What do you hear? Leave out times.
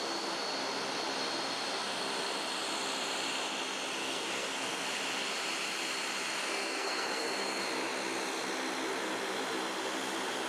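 Dash 8 Q400's twin PW150A turboprop engines running with their six-bladed propellers turning: a loud steady drone with a high whine on top.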